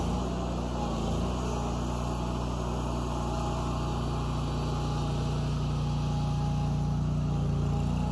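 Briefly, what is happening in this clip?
Walk-behind tracked stump grinder's gas engine running steadily at working speed, its cutter wheel grinding through the soil and roots of a flower bed. The level rises and falls a little as the load changes.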